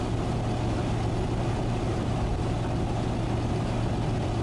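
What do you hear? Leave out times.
Large farm diesel engines of a harvester and a John Deere tractor running steadily at working speed: a deep, even drone.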